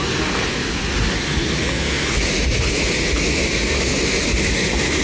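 Steady high hiss of outdoor ambience, with uneven low rumble from wind on the microphone.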